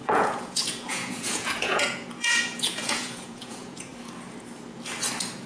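Tableware knocking and clinking during a meal eaten by hand from a stainless steel bowl: about seven short sharp sounds, the loudest just after the start and about two and a half seconds in, the second with a brief ringing like a glass set down. A faint steady low hum runs underneath.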